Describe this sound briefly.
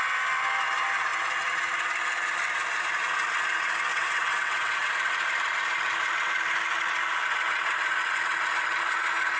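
HO-scale model freight train running on layout track, led by a ScaleTrains CSX GE ES44AH whose sound decoder plays a diesel engine through its small onboard speaker, with the wheels and cars clattering along the rails.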